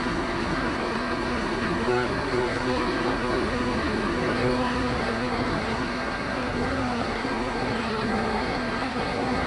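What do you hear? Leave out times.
Electric 3542 brushless motor and pusher propeller of a Zeta Phantom FX-61 flying wing in flight at part throttle, heard from a camera riding on the airframe: a steady hum of several tones over a rush of airflow.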